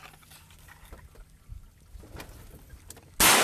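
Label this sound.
shotgun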